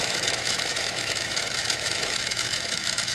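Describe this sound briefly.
Motorized TrackMaster toy train running on plastic track: a small battery electric motor whirring, with the wheels and truck rattling over the track.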